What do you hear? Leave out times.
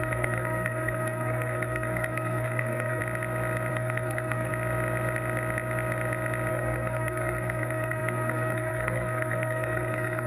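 Aquarium pump humming steadily: a loud, unchanging mechanical drone with a low hum and a few steady higher tones.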